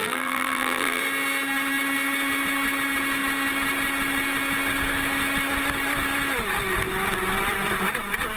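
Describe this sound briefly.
ProBoat radio-controlled speedboat's motor running at speed with water spray and hull noise, heard from on board. Its steady pitch dips several times.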